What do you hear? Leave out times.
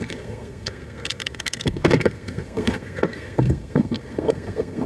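Scattered clicks and knocks as the plastic side latch clips of a steering-column rubber boot are pressed down and the boot is worked loose through the floor.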